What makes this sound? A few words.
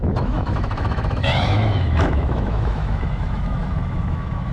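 outboard motor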